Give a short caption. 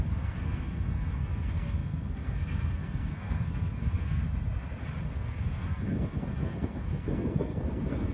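Steady low rumble of a freight train passing in the distance.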